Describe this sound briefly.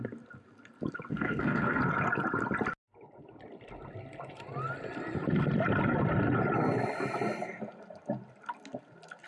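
Scuba diver breathing through a regulator underwater.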